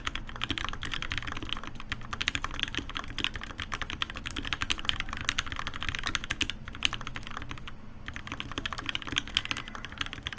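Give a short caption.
Rapid, continuous typing at speed-test pace on a TGR Alice split 60% mechanical keyboard with a brass plate, GMK keycaps and lubed 68 g Gateron Black Ink linear switches.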